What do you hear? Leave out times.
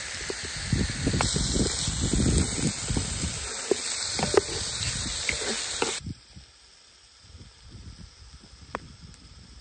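Raw meat pieces sizzling in hot oil in a cast iron pan over a Canadian candle log fire, with scattered crackles and clicks.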